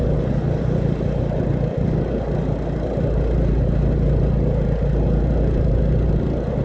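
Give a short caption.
Engine-driven pressure washer (water blaster) running steadily at an even pitch while its wand is in use.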